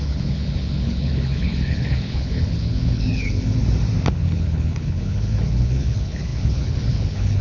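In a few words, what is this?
outdoor ambience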